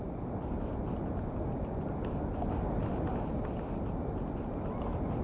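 Swollen, muddy floodwater rushing over a low stepped waterfall and churning in the pool below, a steady loud rush of water.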